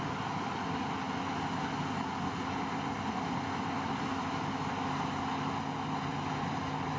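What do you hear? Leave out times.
New Holland CX8.70 combine harvester running steadily while cutting and threshing winter barley: a constant engine drone with two steady low hums under a broad rushing noise.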